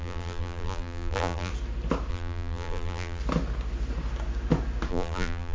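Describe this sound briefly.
Plastic shrink-wrap crinkling and cardboard rustling as a sealed Bowman Sterling baseball card box is torn open and handled, with scattered taps and clicks.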